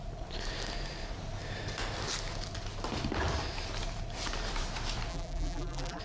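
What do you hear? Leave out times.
Handling noises from unboxing: scattered rustles and clicks of packaging and parts being handled.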